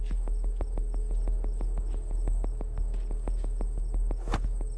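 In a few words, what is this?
ambience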